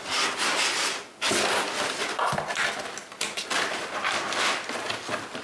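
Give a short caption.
Cats rustling and scratching in a cardboard box of crumpled packing paper: irregular bursts of paper crinkling and cardboard scraping, some much louder than others.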